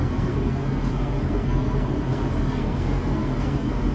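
Room air conditioner running with a steady hum and rush of air.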